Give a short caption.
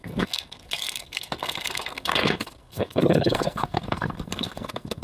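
Hands working a length of PEX tubing onto a barb fitting and handling the plumbing fittings.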